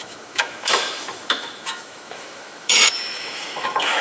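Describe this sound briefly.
Socket ratchet on a brake caliper bracket bolt: a few sharp metal clanks of the tool on the bolt.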